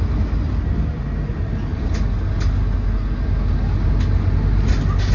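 Scania N230UD bus's five-cylinder diesel engine and ZF Ecomat automatic gearbox driving the bus along, a steady low drone heard from inside the passenger saloon. A few short interior rattles or clicks come in briefly, about one and a half seconds in and again near the end.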